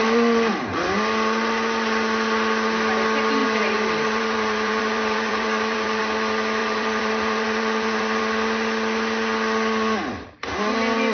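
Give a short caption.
Smeg personal blender puréeing papaya, its motor running with a steady hum.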